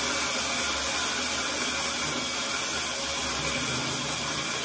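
Electric hand blender mounted on its mini-chopper bowl, running steadily as it grinds cornflakes into crumbs.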